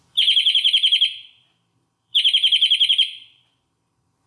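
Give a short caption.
European greenfinch singing.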